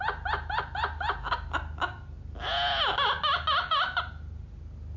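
Yellow-headed Amazon parrot imitating human laughter: a quick run of about a dozen 'ha' notes, then after a brief pause a louder burst of laughing that stops about four and a half seconds in.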